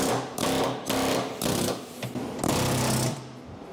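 Pneumatic air chisel (chisel gun) hammering into car body sheet metal in about five short bursts, chiselling through the welded panel to cut out crash-damaged front-end structure; the last second is quieter.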